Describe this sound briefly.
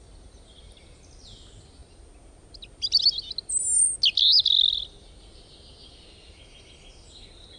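Songbird singing.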